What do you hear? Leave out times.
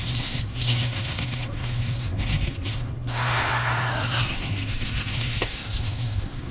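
Fine sand trickling from fingers into a metal tin, a soft hiss that comes in several pours with short pauses between.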